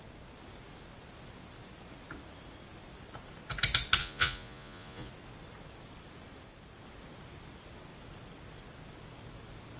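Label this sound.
test probe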